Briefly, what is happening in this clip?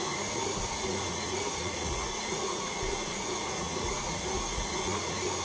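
Electric stand mixer running steadily with its wire whisk, whipping Swiss meringue buttercream as butter is added. The mixture is turning from curdled back into smooth frosting.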